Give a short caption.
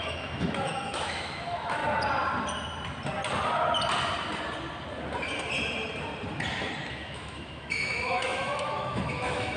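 Background chatter of many voices in a large, echoing sports hall. Sharp knocks of badminton rackets hitting a shuttlecock come at irregular intervals, with two louder hits late on.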